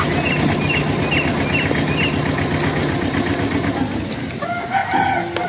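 A rooster crowing once near the end, a call of about a second and a half. Earlier, a small bird gives a quick run of short, high chirps.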